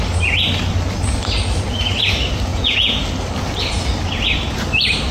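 Small animal calls: short high chirps repeating about twice a second over a low steady background. There is a faint click about one and a half seconds in.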